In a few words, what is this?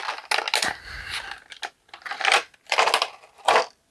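plastic bag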